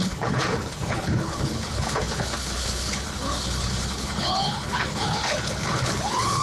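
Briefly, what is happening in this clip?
Backhoe engine running steadily while its bucket repeatedly smashes into a wrecked car body, giving about a dozen loud, separate metal crashes and crunches spread through.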